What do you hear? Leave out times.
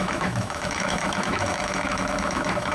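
Old wooden spinning wheel running as wool is spun.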